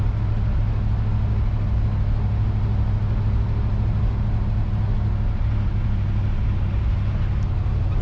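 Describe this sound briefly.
Older pickup truck driving, heard from inside the cab.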